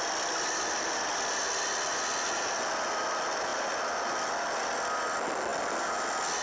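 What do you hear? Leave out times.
Caterpillar D8T bulldozer's C15 ACERT diesel engine running under load as the dozer pushes soil and brush, loud and steady.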